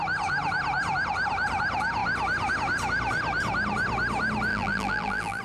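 Escort vehicle's siren in a fast yelp, about five falling sweeps a second. A second, steadier tone slides slowly lower from about one and a half seconds in, over a low engine rumble.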